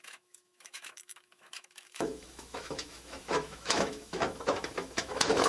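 Hand hole cutter being worked through a thin 24-gauge aluminium sheet: a few faint clicks, then from about two seconds in a busy run of metallic clicks, scraping and rasping as the cutter bites through the metal.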